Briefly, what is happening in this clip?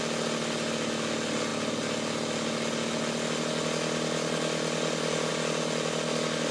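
RANEW 130 zigzag sewing machine running steadily under motor power, its needle stitching a free-motion embroidery border.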